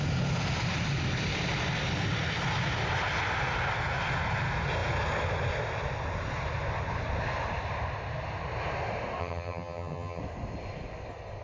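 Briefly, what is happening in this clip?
Airbus A330-323 airliner's Pratt & Whitney PW4000 turbofans running loud during the landing rollout.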